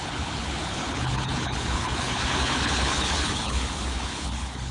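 Road traffic on a wet street: a car passes with a low engine rumble, its tyres hissing on the wet asphalt, the hiss swelling from about two seconds in and easing off near the end.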